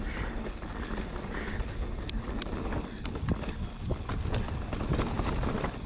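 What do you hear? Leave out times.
Riding noise from a mountain bike on a dirt trail: wind buffeting the microphone over a constant rumble of tyres on dirt, with many small clicks and knocks from the bike rattling over bumps.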